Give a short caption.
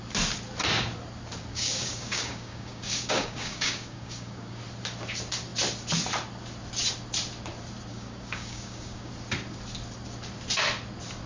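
Knocks and clunks of things being set down on a wooden board.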